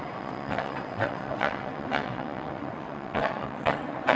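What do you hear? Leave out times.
Škoda low-floor electric tram pulling away, its drive giving a steady whine.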